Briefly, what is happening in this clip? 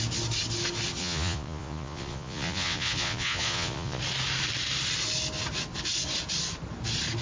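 Cloth in a gloved hand rubbing along a steel katana blade, a series of long wiping strokes with brief pauses between them.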